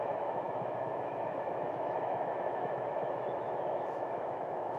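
Rolling noise of a passing freight train, a steady rumble that fades slowly as the train moves away from the crossing.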